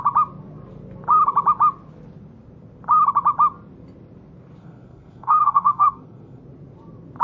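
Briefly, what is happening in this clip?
Zebra dove (perkutut) calling: five short phrases, each a quick run of four or five notes.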